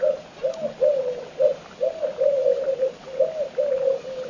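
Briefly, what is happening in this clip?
Birds calling.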